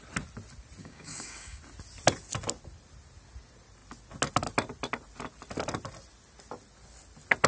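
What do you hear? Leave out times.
Scattered light clicks, taps and scrapes of hands working a hooked strap end into the gap at the top of a car door window.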